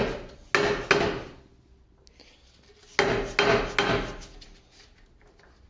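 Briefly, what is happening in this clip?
Runs of quick mallet blows on the large multi-groove belt pulley of a 1950 LeBlond Regal lathe, knocking at the stuck pulley to loosen it from its shaft. Each run of blows leaves the pulley ringing.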